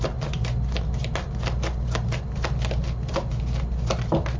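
Tarot cards being shuffled by hand: a quick, even run of soft card clicks, several a second, with two louder snaps near the end.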